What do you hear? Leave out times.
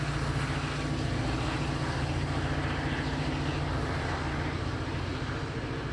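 NJ Transit GP40PH-2B diesel locomotive 4206 running with a steady low rumble as it pulls its commuter train away, the sound fading out.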